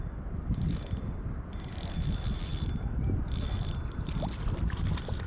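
Spinning reel being cranked to bring in a hooked fish: the reel's gears whir in spells of about a second, with short pauses between turns.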